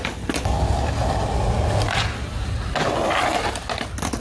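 Skateboard wheels rolling on concrete with a steady hum, broken by several sharp clacks of the board hitting the ground, a cluster of them about three seconds in and again near the end.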